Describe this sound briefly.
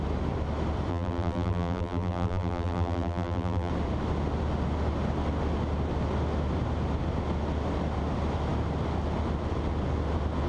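Piper Cub's engine and propeller running steadily at takeoff power through the takeoff roll, liftoff and climb: a low drone under a steady rush of air.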